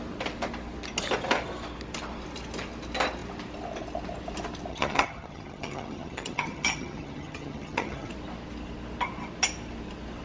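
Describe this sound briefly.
A glass tumbler clinking against a self-serve drink dispenser's drip tray while the dispenser pours a fizzy drink into it, over a steady low hum.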